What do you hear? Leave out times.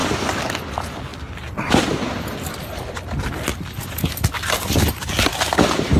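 Rifle gunfire.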